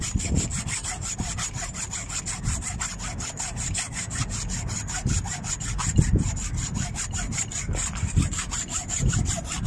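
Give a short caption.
Hacksaw cutting through a thick 120 mm power cable's plastic sheath, in steady, rapid back-and-forth strokes with an occasional low knock.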